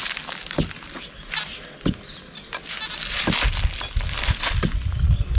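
Iron digging bar jabbed into dry soil and dead leaves: about half a dozen sharp strikes roughly a second apart, with gritty scraping and crunching of soil and leaves between them.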